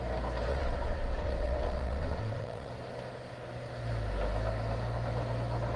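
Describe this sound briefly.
Heavy diesel earthmoving machinery running, a steady deep engine rumble.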